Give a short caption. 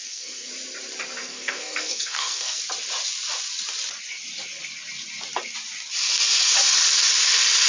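Raw rice frying in oil in an aluminium pot, a steady sizzle with a spoon stirring and scraping, and a few sharp knocks of metal on the pot.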